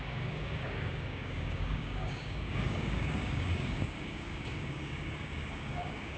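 Street ambience: a steady low rumble of road traffic that grows louder for a few seconds and drops back abruptly about three and a half seconds in.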